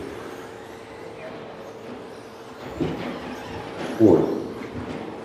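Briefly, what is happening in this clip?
2WD electric short-course RC trucks with 13.5-turn brushless motors running around an indoor track: a faint, steady whir of motors and tyres under the hall's ambience, with a constant low hum.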